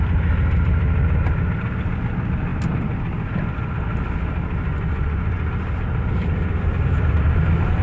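Ford 7.3-litre IDI turbo diesel V8 pulling the pickup away, heard from inside the cab, its note rising gently as it picks up speed. This engine has a tick that the owner thinks may be a lifter or a rod knock.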